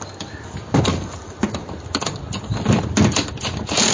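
Light metallic clicks and knocks of tools being handled, then near the end a cordless impact wrench starts hammering loudly on a hex bit clamped in an old cordless screwdriver's chuck, to knock the chuck loose.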